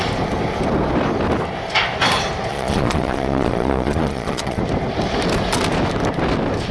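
Low rumble of a freight train and its locomotives, with wind buffeting the microphone and a few sharp clicks scattered through.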